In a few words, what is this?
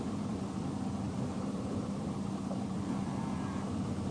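boat engine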